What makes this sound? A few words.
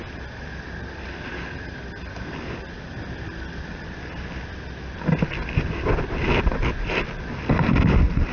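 wind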